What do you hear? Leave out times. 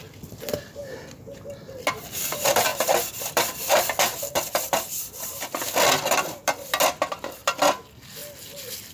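Hand scrubbing of a sheet-steel fuel tank stripped of its paint, in quick back-and-forth rasping strokes.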